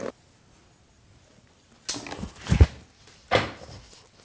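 Water poured from a glass pitcher over a head of hair into a plastic basin, stopping just after the start. About two seconds later come two short noisy bursts, the first ending in a dull thump, as the hair is handled over the basin.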